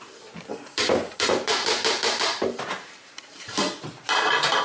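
Plastic kitchen bowls knocking together as flour is tipped from one bowl into another: a quick run of sharp knocks, about five a second, starting about a second in, then a few more knocks and rustling near the end.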